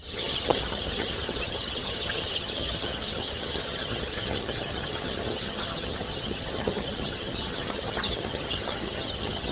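A large flock of day-old chicks peeping together: a dense, steady chorus of high, short cheeps over a low hum.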